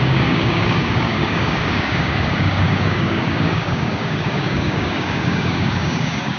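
Steady engine hum and road noise of a road vehicle on the move.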